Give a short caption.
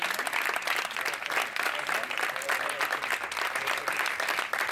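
Crowd applauding, many hands clapping at once.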